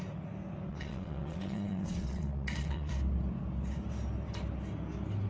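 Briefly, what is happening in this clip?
A kitten batting a plastic drinking straw across a ceramic tile floor: scattered light clicks and taps of the straw and paws on the tiles, over a low steady hum.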